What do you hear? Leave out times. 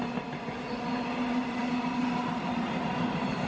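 Freight train of long covered wagons rolling past at speed: a steady rumble and wheel noise on the rails with a continuous hum under it.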